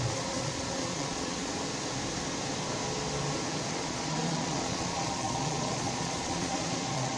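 Single-disc rotary floor scrubber running steadily with its pad spinning on a stone floor: an even, unbroken whir with a strong hiss and a few faint steady tones underneath.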